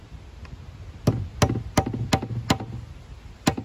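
Hammer driving a nail into a wooden deck board: five sharp blows about three a second, starting just over a second in, then a short pause and one more blow near the end.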